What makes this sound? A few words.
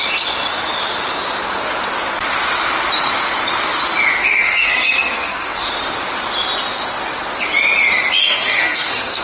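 bird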